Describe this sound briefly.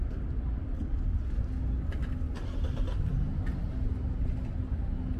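Urban street ambience: a low, steady rumble of traffic with a faint steady hum and a few light clicks.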